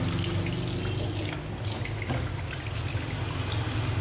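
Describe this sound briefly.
Washing dishes by hand at a stainless steel kitchen sink with the tap running: steady running water, splashing and sponge scrubbing.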